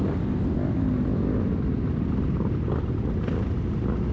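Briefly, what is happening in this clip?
Motorcycle engine running under way, its pitch rising and falling as the bike accelerates and slows, under a constant low rumble of wind on the microphone.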